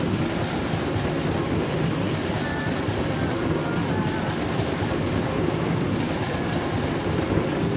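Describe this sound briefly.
Freight train of open-top wagons passing close by at speed: a steady, loud rumble and clatter of steel wheels on the rails that continues unbroken.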